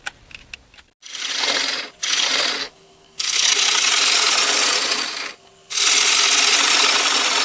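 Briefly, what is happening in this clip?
Turning gouge cutting a spinning beech disc on a wood lathe.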